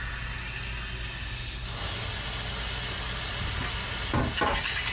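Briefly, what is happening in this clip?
Kitchen tap water running steadily into a stainless steel sink and a metal bowl of rice, the sound of the stream changing as it lands on different surfaces. There are a few sharp knocks of the metal bowl.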